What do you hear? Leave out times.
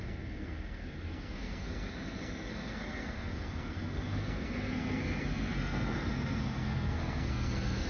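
Road traffic on a city street.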